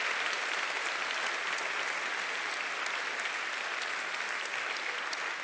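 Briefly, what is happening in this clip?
Audience applauding steadily: many hands clapping at once, with no break.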